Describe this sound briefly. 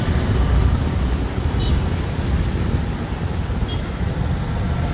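Road traffic on a wet, waterlogged road: motorcycles and auto-rickshaw engines running past with a steady rumble and the hiss of tyres through water.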